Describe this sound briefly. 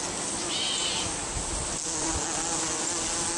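Many bees buzzing in a blossoming tree, a steady massed hum.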